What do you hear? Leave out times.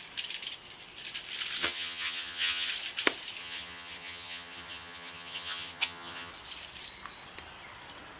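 Aluminium foil crinkling and rustling under a whole milkfish as it is handled, in three short bursts with scattered small clicks between them. Faint bird chirps come now and then.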